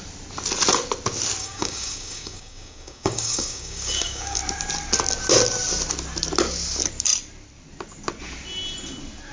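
Cardboard box being handled and turned over on a hard floor: irregular scrapes, rustles and knocks, the loudest a sharp knock about five and a half seconds in. Near the end a flat blade is pushed into the box's seam.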